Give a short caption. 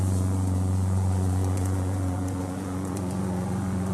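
Chicken sizzling faintly on a charcoal kettle grill, with tongs clicking against the grate now and then.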